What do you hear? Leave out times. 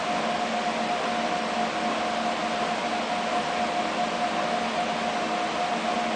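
Steady mechanical hum with a constant mid-pitched whine and a fainter lower hum beneath it.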